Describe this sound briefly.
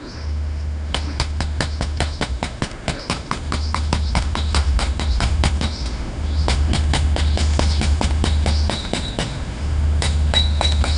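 Crackling and popping from the leaf-wrapped chicken grilling over charcoal.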